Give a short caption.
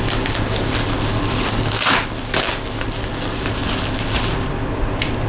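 Plastic mailing bag and bubble wrap being crinkled and pulled apart by hand.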